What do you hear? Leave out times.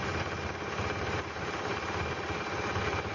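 Boat motor running steadily while the boat moves along the water, with an even, unbroken engine drone.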